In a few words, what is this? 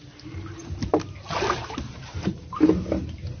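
wading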